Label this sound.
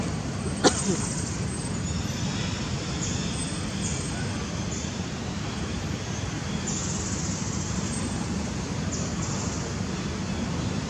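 ambient noise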